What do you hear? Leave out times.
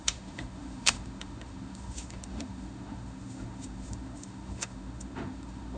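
Handling noise from a tubular roller shade motor and its plastic adapter ring and drive wheel: scattered clicks and light taps of plastic and metal parts.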